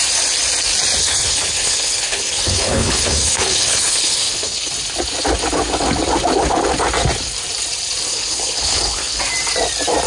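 Burger patties frying in a pan with a steady sizzling hiss, and a sharp click about three and a half seconds in.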